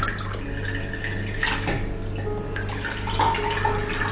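A ladle scooping mashed, slow-cooked pear pulp and juice out of a slow cooker and pouring it into a cheesecloth-lined strainer: wet sloshing and dripping, with a few light knocks of the ladle.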